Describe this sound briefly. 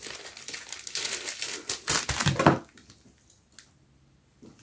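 Plastic packaging crinkling and rustling as it is handled, on and off, with a couple of brief pauses.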